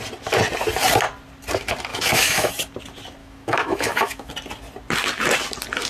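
Clear plastic sleeve crinkling in irregular bursts as a rolled diamond painting canvas is handled and slid out of it, with a short pause in the middle.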